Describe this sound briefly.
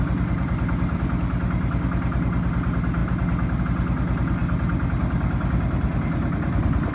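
Single-cylinder diesel engine of a two-wheel walking tractor running steadily under load, belt-driving a small rice hulling mill.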